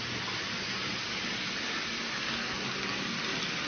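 N gauge model Class 55 Deltic locomotive running along the track on plain DC with no sound decoder: a steady whir of its small motor and wheels on the rails, under an even background hiss.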